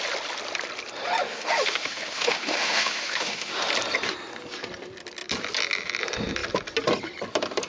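A hooked striped bass splashing and thrashing in a landing net at the side of the boat. Later come a series of sharp knocks and clatter as the net and fish are hauled over the gunwale onto the deck.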